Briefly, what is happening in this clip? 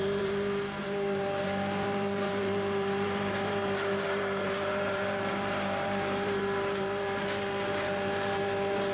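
Industrial straw-shredding plant running.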